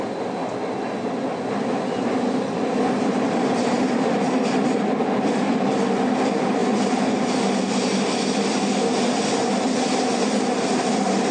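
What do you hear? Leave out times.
Running noise heard from inside a JR Kyushu 305 series electric train car (MoHa 305-105) under way.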